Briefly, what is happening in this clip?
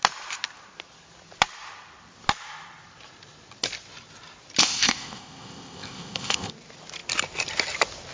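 A hatchet chopping and splitting a log on a wooden chopping block.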